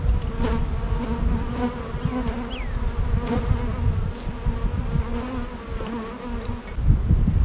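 Honeybees buzzing in numbers around an opened hive, a steady hum from a strong colony stirred up by having its hive boxes reversed. Wind on the microphone swells about six and a half seconds in.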